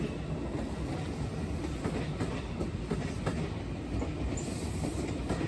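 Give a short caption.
JR 221 series electric train pulling out and running past.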